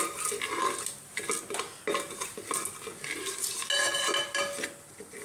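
Metal ladle scraping and clinking against the bottom and sides of a pressure cooker as whole spices are stirred in ghee, in irregular knocks and scrapes, the loudest clank about three and a half seconds in.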